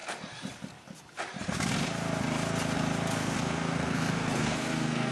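Small petrol engine being started: a couple of short sputters, then it catches about one and a half seconds in and runs steadily and loudly.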